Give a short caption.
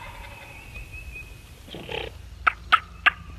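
Wild-turkey yelping.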